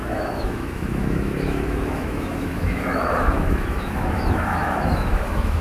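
Outdoor ambience: a steady low rumble with a few faint, short high chirps.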